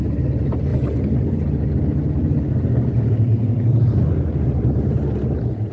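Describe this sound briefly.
A speedboat's 75-horsepower outboard motor running steadily under way, a low even drone.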